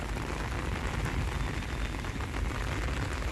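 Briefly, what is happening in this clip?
Steady heavy rain falling and splashing.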